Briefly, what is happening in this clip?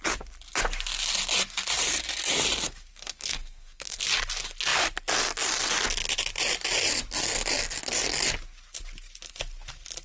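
Circular Velcro patches being peeled off a Velcro board one after another: repeated crunchy ripping tears.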